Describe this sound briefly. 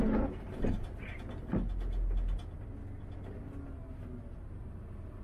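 City bus driving, heard from on board: a steady low rumble of engine and road noise.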